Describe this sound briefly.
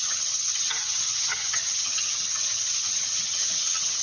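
Onions, chilies and bean curd sizzling in hot oil in a pan, with a steady hiss and occasional scrapes and clicks as they are stirred with a wooden spatula.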